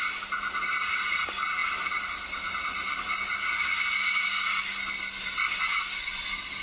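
Adelaide Metro 3000-series diesel railcar approaching from a distance, a steady hiss with several held high-pitched tones.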